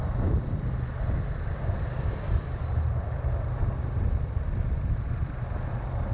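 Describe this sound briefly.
Steady low rumble of wind on the microphone, mixed with vehicle noise.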